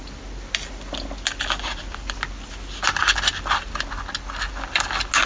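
Light clicks, taps and scraping from hands handling insulated hookup wires against a clear plastic box, with a sharper click about three seconds in and the loudest one near the end.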